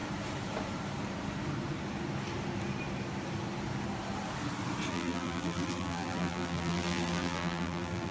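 Flat UV curing machine (UV dryer) running with a steady mechanical hum, with a few light clicks on top.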